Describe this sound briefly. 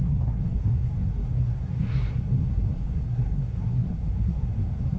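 Steady low background rumble.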